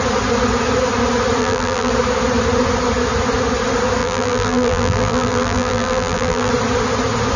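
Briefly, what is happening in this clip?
A swarm of honeybees in flight, a steady, dense buzz of many wings from bees circling and landing on a swarm trap box.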